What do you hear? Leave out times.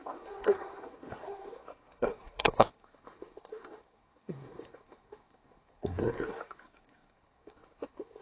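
Muffled underwater sound heard through a submerged camera: irregular swishing and crackling water noise that comes and goes.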